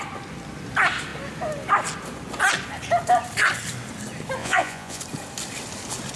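American Eskimo Dog giving short, sharp barks, about nine at uneven intervals.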